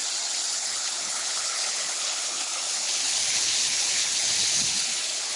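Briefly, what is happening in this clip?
Waterfall pouring into a rock pool: a steady rush of falling water.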